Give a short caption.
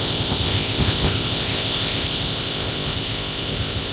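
A steady, high-pitched hiss, unchanging throughout, over a faint low rumble.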